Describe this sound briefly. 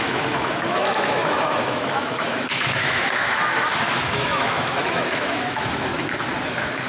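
Table tennis balls clicking off bats and tables in irregular rallies at several tables, each hit with a short high ping, echoing in a large hall over indistinct voices.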